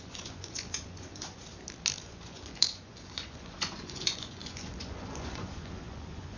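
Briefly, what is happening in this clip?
Vinyl electrical tape being pulled off the roll and wrapped around wiring: faint scattered rustles and small clicks.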